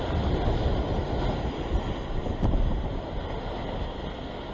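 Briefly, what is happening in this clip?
Wind buffeting the microphone, a heavy rumble that surges and eases, over surf breaking and washing against shoreline rocks.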